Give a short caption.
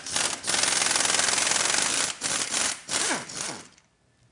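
Quarter-inch air ratchet spinning out drive line bolts.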